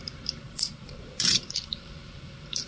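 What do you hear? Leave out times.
2-euro coins clinking against one another as they are handled in the hand.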